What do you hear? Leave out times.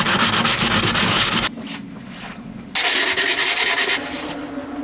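Sandpaper rubbed in fast back-and-forth strokes on the corroded metal end cover of a boat engine's raw-water impeller pump, to clean off old gasket gunk; the sanding comes in two loud spells.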